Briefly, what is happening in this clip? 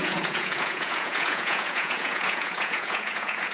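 Audience applauding: many hands clapping together in a dense, loud, steady patter.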